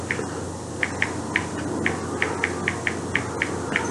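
Light, irregular tapping clicks, about three to four a second, as of fingers tapping on a phone screen.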